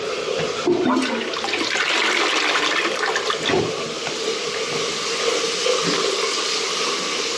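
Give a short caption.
A blocked toilet being worked with a plunger, water sloshing in the bowl with a faint steady hum underneath.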